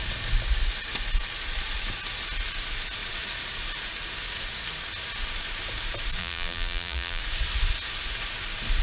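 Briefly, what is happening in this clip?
Brook trout pieces and shallot sizzling in a nonstick frying pan on a portable camp stove, a steady hiss of frying. Several low knocks from stirring come and go.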